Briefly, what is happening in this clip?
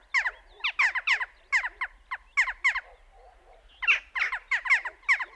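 Western jackdaws calling.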